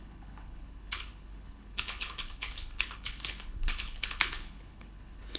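Computer keyboard keys being typed: a single keystroke about a second in, then a quick run of keystrokes, and one more near the end, as a password is entered at a sudo prompt.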